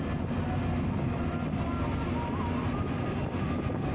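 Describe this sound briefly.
Steady road and engine noise inside a car's cabin while cruising at highway speed: a continuous low rumble of tyres and wind with no sudden events.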